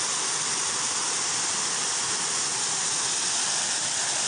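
Water pouring over a small concrete weir and splashing into the pool below, a steady rush of falling water close to the microphone.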